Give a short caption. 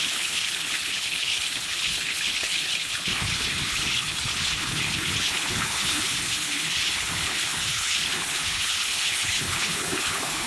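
Hot oil sizzling steadily in a large pot as a whole marinated goat fries in it with whole spices and sliced green chillies. The sizzle starts suddenly as the meat goes into the oil.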